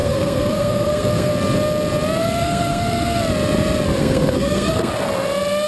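Vortex 230 Mojo racing quadcopter's brushless motors and propellers whining, the pitch shifting up and down with the throttle and dipping briefly about four and a half seconds in, over a low rushing noise.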